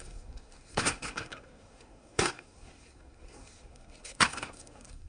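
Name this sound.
tool handling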